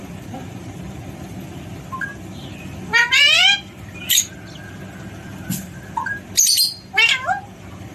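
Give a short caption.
Alexandrine parrot calling: a few sharp rising calls.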